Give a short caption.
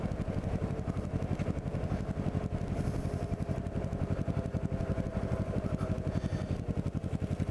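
Kawasaki Ninja 650R parallel-twin engine heard from the rider's seat while riding. It holds a steady note.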